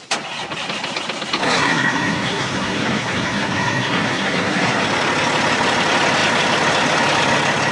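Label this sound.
truck engine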